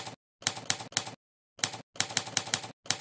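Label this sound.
typewriter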